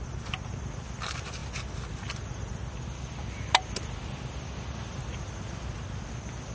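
Steady high chirring of night insects, with scattered small crackles from a wood fire and one sharp click just under four seconds in.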